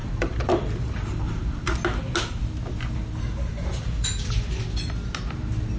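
Cutlery and dishes clinking and knocking now and then over a steady low restaurant hum, with one brief high ringing clink a little past the middle.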